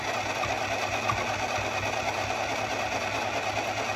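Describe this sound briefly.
ArtLak mini electric sewing machine running steadily, its motor and needle mechanism stitching through fabric, a little loud.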